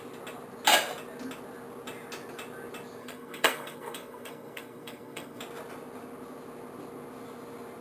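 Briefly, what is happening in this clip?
Metal-cased USB drives and kitchen tongs knocking against a pot and stovetop as the drives are lifted out of boiling water and set down to cool.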